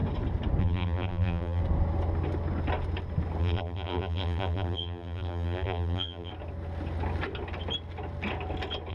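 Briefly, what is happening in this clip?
Kuhn Discover XM disc harrow working soil behind a Kirovets K-700A tractor: its discs and frame rattle and clatter with many small knocks over the steady run of the tractor's diesel engine.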